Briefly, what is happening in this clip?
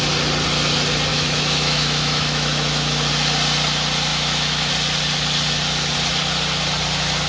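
Concrete power trowels running steadily. A walk-behind trowel's small engine runs first.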